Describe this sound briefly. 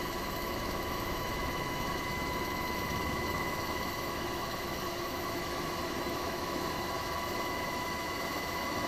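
UH-60 Black Hawk helicopter's rotor and twin turbine engines running steadily, heard from inside the open cabin.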